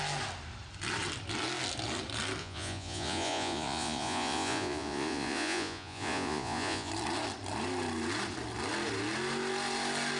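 Mega mud truck engines revving hard during a race on a muddy track, the engine pitch rising and falling again and again over a steadier low drone.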